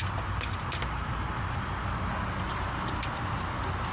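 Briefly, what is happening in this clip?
Steady low rumble inside a car's cabin.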